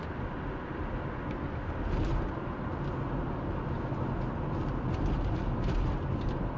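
Car driving along a road, heard from inside the cabin: a steady rumble of engine and tyre noise that swells slightly a couple of times.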